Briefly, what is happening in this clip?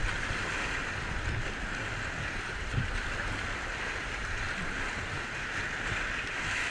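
Whitewater rapids rushing steadily around a paddle raft: a continuous hiss of churning, breaking river water with a low rumble underneath.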